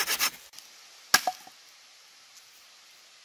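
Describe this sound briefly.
Wood being chopped: a quick run of rapid strokes.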